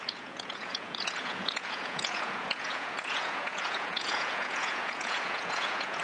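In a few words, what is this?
crowd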